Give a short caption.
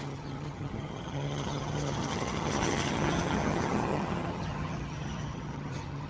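A motor vehicle passing by on the street.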